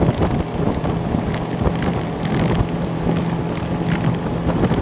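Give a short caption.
3D Tender Nividic rigid inflatable boat planing at about 30 mph: steady outboard engine drone under heavy wind noise on the microphone.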